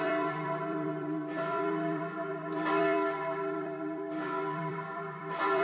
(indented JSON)
{
  "title": "church bells, Salzburg, Austria - church bells",
  "date": "2012-11-13 12:19:00",
  "description": "firstly church bells from surrounding churches ring followed by the church bell of the dome",
  "latitude": "47.80",
  "longitude": "13.04",
  "altitude": "432",
  "timezone": "Europe/Vienna"
}